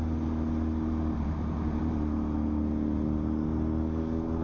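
Yamaha sport motorcycle engine running under way at about 50 km/h, its note slowly rising from about two seconds in as the bike picks up speed, over a steady low rumble of wind and road.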